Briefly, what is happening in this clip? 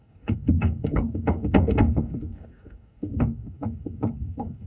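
A screwdriver levering against the ring gear and carrier of an open front differential on a Ford F-250 Highboy. Metal clicks and clunks come in three spells as the gear is rocked to check the bearings for play.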